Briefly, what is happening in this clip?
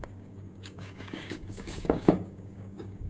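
Rustling and handling of a tablet's packaging: a paper-wrapped sleeve and the cardboard box being lifted and shifted, with irregular scrapes and taps.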